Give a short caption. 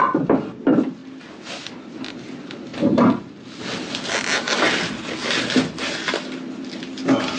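Plywood panel being handled while it is fitted.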